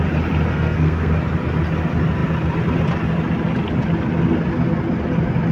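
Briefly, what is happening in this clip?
Tata 2518 Ex truck's diesel engine running steadily while the truck drives along the road, heard from inside the cab.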